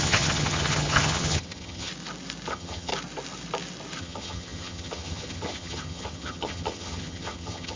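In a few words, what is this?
frying pan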